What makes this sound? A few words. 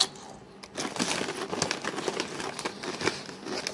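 chip chewing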